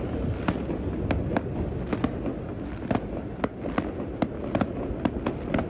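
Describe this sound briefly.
New Year fireworks going off in the distance: many sharp bangs and crackles over a continuous deep rumble.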